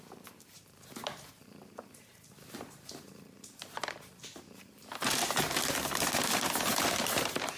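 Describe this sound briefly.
Paper carrier bag crinkling and rattling as a kitten wriggles and paws around inside it.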